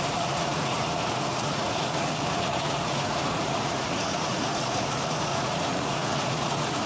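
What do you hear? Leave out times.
Heavy monsoon rain pouring steadily onto trees and corrugated metal roofing, a constant dense hiss without breaks.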